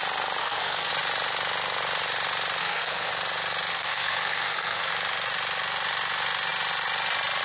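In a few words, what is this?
tiller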